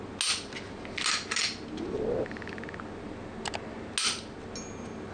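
A series of sharp mechanical clicks and snaps from a Glock pistol with a Streamlight TLR-1 HL weapon light being handled, about six in all, the loudest about half a second and just over three and a half seconds in.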